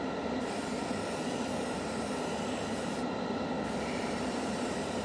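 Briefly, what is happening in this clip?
Airbrush spraying paint at 25 psi with a steady, even hiss. The paint is thinned about 50% and comes out smooth, not struggling.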